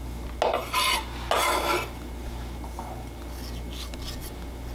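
Kitchen knife scraping minced garlic across a wooden cutting board and into a ceramic bowl of chopped onion: a sharp clink about half a second in, then two short scrapes within the first two seconds, followed by a few faint taps.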